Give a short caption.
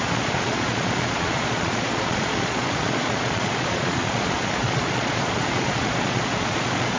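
Waterfall: falling water in a steady, even rush with much hiss, unchanging throughout.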